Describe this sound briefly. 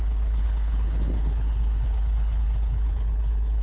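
Heavy earthmoving machinery's diesel engine running with a steady deep rumble.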